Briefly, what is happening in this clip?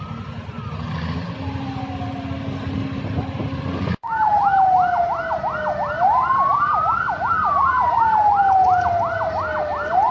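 A siren wailing.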